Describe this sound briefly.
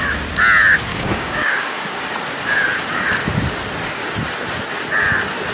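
Crows cawing: a series of short harsh calls.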